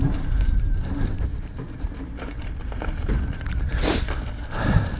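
Electric unicycle riding along a dirt forest trail: a steady low rumble of the tyre over the ground mixed with wind on the microphone, with a brief hiss about four seconds in.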